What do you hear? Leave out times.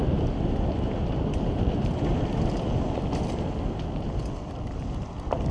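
Wind buffeting the microphone and mountain-bike tyres rumbling over a dirt trail at speed, with scattered rattles and clicks from the bike.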